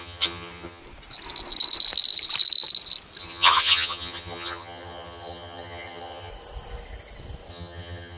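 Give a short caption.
Crickets chirping in a steady, regular rhythm.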